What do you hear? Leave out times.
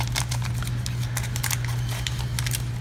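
Baseball cards being handled and flipped through: soft, irregular clicks and rustles of card stock, over a steady low hum.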